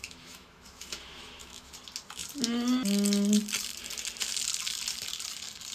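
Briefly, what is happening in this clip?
Special-effects prosthetic makeup being peeled off the skin at the neck: sticky crackling and small tearing clicks as the appliance lifts away.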